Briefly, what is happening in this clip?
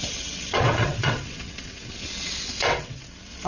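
Sausages sizzling steadily in a frying pan.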